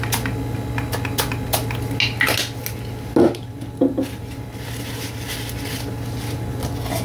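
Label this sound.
spray bottle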